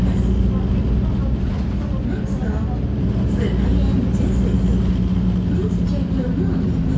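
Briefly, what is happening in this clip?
City bus heard from inside while it drives.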